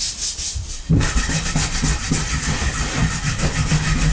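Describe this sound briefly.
A long wooden rolling pin rolls back and forth over a thin sheet of buckwheat dough on a wooden board, a steady rubbing rumble.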